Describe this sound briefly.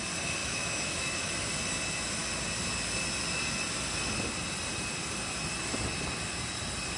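Steady jet-turbine rush with several high, steady whining tones on top.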